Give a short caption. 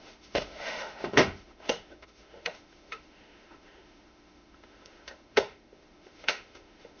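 Plastic housing of a Singer Graflex Study Mate II filmstrip viewer being handled as its cover is fitted back on: scattered sharp clicks and knocks.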